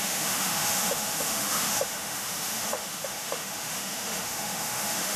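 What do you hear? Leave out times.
Ground beef and Italian sausage sizzling in hot olive oil in a nonstick pot, the sizzle growing louder as the meat browns. A wooden spoon scrapes and taps against the pan as the meat is stirred and broken up.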